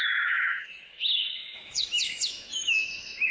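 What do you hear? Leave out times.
Birds chirping and singing in quick, high, overlapping calls.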